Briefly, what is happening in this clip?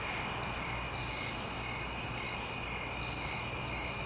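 Steady night chorus of crickets and frogs: an unbroken high insect trill with a short call repeating at an even pace beneath it.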